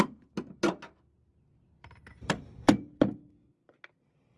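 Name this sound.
hammer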